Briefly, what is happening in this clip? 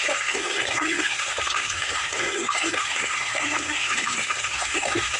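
Irrigation-channel water pouring into a pool, a steady splashing rush.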